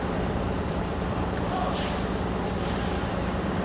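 Heavy dockside machinery engine running steadily at an even pitch, a constant low drone throughout.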